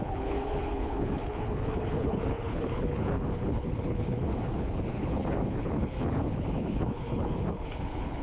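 Wind buffeting the microphone of a chest-mounted camera on a bicycle coasting downhill, with a thin steady whine underneath that slowly rises in pitch.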